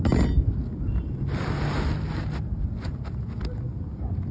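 Asphalt roof shingle being pried up and worked by hand: a sharp knock about a third of a second in, then a rasping scrape lasting about a second, then light scattered taps and scrapes as the tab is lifted.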